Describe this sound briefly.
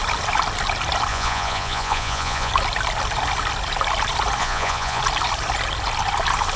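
Water trickling from a bamboo spout and splashing onto wet rocks below, an even, unbroken pouring sound.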